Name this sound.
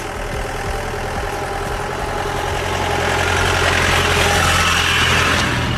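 jeep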